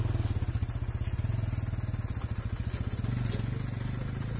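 HMT 3522 tractor's diesel engine running hard under load, hauling a fully loaded trolley up a slope; a loud, steady, even chugging.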